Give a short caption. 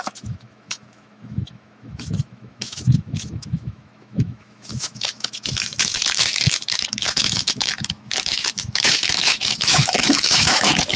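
Trading cards and their packaging being handled by hand: scattered light clicks and scrapes.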